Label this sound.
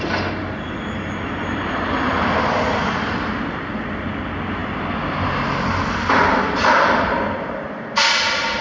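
industrial machinery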